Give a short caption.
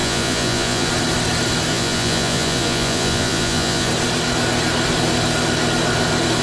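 Large band sawmill running steadily, its blade sawing through a big log with a loud hiss and a high-pitched whine.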